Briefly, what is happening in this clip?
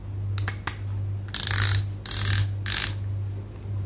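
Ratchet screwdriver bit holder clicking as its ratchet is worked back and forth, in about six short bursts of rapid clicks.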